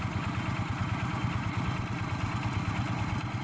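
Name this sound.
tractor engine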